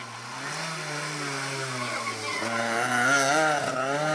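Rally car's engine revving hard as it comes down the stage and passes close by, its pitch rising and dropping with throttle and gear changes. It is loudest about three seconds in, as the car goes past.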